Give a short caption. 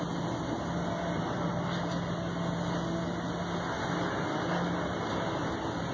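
Heavy machinery engines running steadily during concrete pumping: a continuous engine drone with a faint low hum and no breaks.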